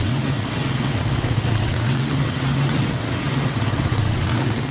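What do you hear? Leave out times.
1973 Yamaha TX750's parallel-twin engine running at a steady idle, its pitch rising and falling now and then as the throttle is eased open and let back.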